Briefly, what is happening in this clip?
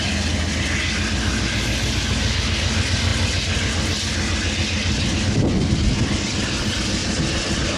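Amtrak passenger train passing close at speed.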